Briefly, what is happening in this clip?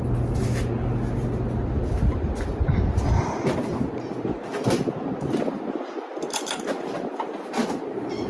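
Ceiling fans running.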